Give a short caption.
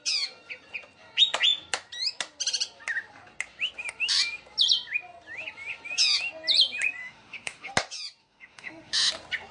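Caged drongo singing: a fast, varied run of short chirps, whistled glides and harsh notes, mixed with sharp clicks.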